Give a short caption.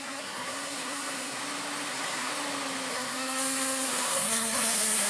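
Two coupled class 654 (Stadler RegioShuttle RS1) diesel railcars pulling away and passing close by. The engine note climbs in pitch.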